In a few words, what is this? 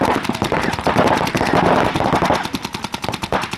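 paintball marker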